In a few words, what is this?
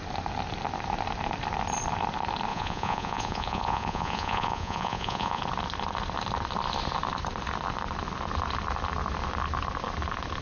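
pouring water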